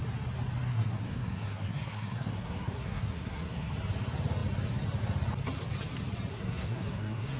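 Steady low engine rumble, like a vehicle running nearby. A few short, high rising chirps sound over it about 1.5 and 5 seconds in.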